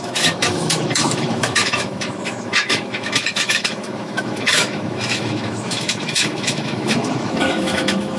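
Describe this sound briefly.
Small metal clicks and taps as ceiling fan mounting bolts are put in and tightened by hand against the fixture's metal mounting pan.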